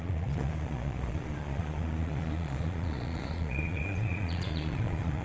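Outdoor garden ambience: a steady low rumble under a few short bird chirps and a brief whistled bird note about three to four and a half seconds in.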